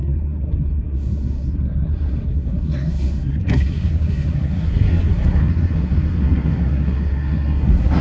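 Diesel pickup truck's engine running, a steady low rumble heard from inside the cab, with a single click a little before three and a half seconds in.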